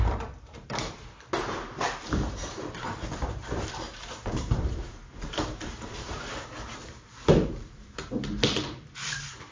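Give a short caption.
Cardboard packaging and plastic bags being handled and cut, with rustling, scraping and irregular knocks.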